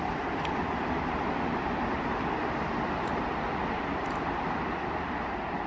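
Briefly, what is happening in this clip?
Freight train of covered wagons rolling past on the track.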